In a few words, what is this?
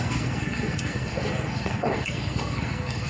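bird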